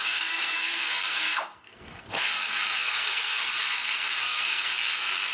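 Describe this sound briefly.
Die grinder with a burr whining at a steady high pitch as it grinds the cast-iron exhaust port of a Chevy small-block 601 cylinder head.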